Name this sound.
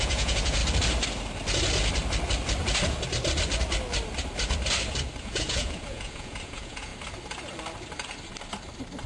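radial engine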